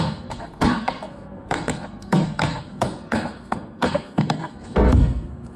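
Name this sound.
slime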